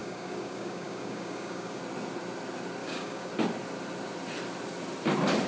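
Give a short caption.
Crawler excavator's diesel engine running steadily while its steel tracks move on a steel low-loader trailer, with loud metallic clanks.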